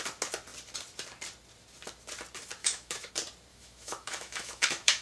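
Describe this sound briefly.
Tarot deck shuffled by hand.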